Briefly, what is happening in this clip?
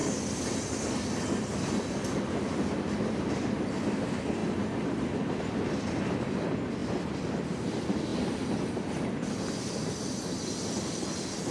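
Freight train cars rolling steadily past on steel rails, a continuous rumble of wheels and car bodies, with faint high wheel squeal coming and going.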